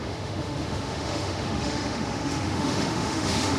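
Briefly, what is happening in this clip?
Freight train cars rolling past on the rails.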